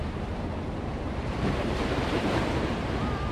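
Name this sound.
waves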